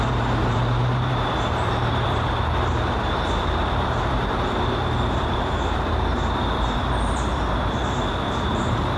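Steady outdoor background noise: a low hum of distant traffic that eases about a second in, under a faint, steady, high-pitched drone of insects.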